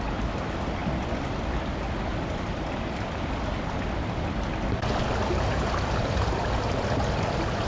Nova Gorica, Slovenija, Bazen - Voda Brez Plavalca
Nova Gorica, Slovenia